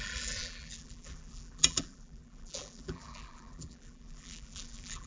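Gloved hands handling small tools and a bolt on a towel-covered bench: a rustle at the start, a sharp click about one and a half seconds in, then faint taps and scrapes as the bolt is laid against a steel ruler and marked with a pencil.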